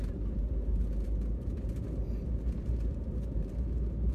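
Steady low rumble of a jet airliner rolling along the runway, engine and wheel noise heard from inside the cabin.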